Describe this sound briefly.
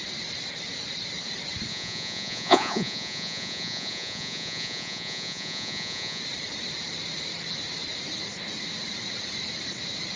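Steady, high-pitched drone of insects.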